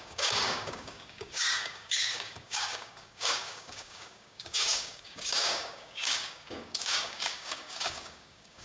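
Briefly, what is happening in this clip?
Hands pressing, patting and wedging a foil-faced rigid foam insulation board into place against a steel building wall: a string of irregular thumps and taps.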